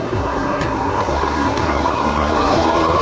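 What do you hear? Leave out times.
Yamaha YZR-M1 MotoGP bike's inline-four engine running at low revs with a wavering pitch.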